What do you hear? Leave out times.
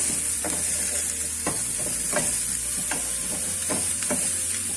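Chopped spring onions and green capsicum sizzling in hot vegetable oil in a frying pan, with a steady hiss. A wooden spatula stirs them, scraping and tapping against the pan at irregular intervals.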